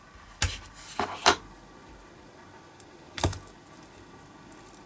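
Handling noise from a silicone mould being taken apart and its pieces handled: a few sharp clicks and knocks, the loudest about a second in and another about three seconds in.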